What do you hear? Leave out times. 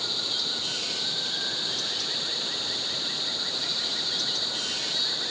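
Tropical rainforest insect chorus: a steady, loud, high-pitched drone.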